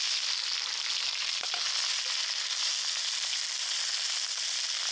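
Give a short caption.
A slab of meat sizzling steadily in a frying pan over a wood fire. A few faint pops sound now and then over the sizzle.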